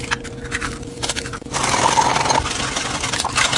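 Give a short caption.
Kitchen food-preparation noises: scattered clicks and knocks.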